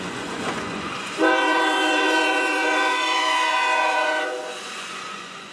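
A diesel freight locomotive's air horn sounds one long chord of about three seconds, starting a little more than a second after the rumble of the passing freight train sets in. After the horn stops, the locomotives and cars keep rumbling and clattering by, growing quieter.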